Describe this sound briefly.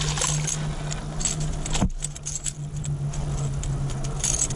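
Water splashing and slapping as a hooked fish thrashes at the surface beside a kayak while it is netted, with low rumbles early on and a steady low hum underneath.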